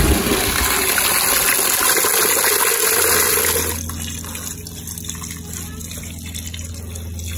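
Water running from a garden standpipe tap into a plastic bucket, a steady rushing splash that cuts off about three and a half seconds in, leaving a quieter low hum.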